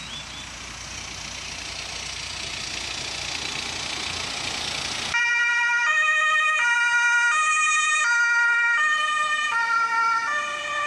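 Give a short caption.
Emergency doctor's cars setting off on calls. First a Mercedes Vito's engine as it pulls away.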